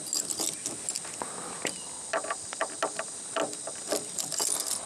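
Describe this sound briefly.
A bunch of keys jangling, with scattered clicks as they are worked in the locks of a camper trailer's rear slide-out drawer to unlock it.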